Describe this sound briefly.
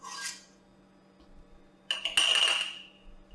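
A spatula scrapes and knocks in a stainless steel mixing bowl while cheesecake filling is spooned into small glass jars.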